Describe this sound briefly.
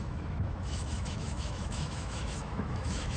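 A flat wooden stick scraping caked dried mud off the housing of a Hitachi S12-88 12 V starter motor, a steady rasping scrape.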